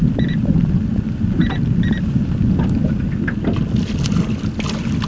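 Wind on the microphone and water lapping against a drifting small boat: a steady low rumble. A few faint short high beeps come about half a second, a second and a half, and one and a half seconds in, with light clicks near the end.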